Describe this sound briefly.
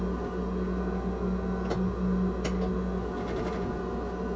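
Sewing machine running in steady stretches with a few short pauses, stitching the sides of a bag closed.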